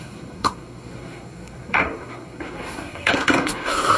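Tableware knocks: a shot glass and metal chopsticks tapping on plates and the table, with one sharp tap about two seconds in and a quick run of clicks, then a short scraping rustle near the end as food is picked up with the chopsticks. A steady low hum runs underneath.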